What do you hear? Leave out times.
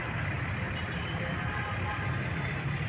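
Steady rumble of road traffic passing nearby.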